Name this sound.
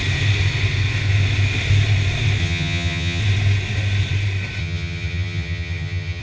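snowmobile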